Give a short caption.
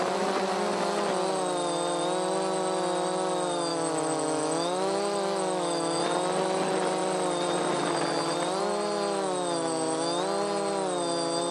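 DJI F450 quadcopter's brushless motors and 10-inch propellers buzzing in flight, heard from the camcorder strapped to the frame.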